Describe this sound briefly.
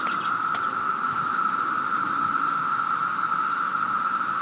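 A massed chorus of periodical cicadas, a constant siren-like drone holding one steady pitch.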